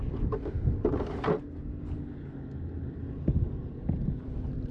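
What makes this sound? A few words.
wind noise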